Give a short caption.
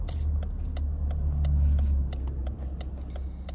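Car cabin noise while driving.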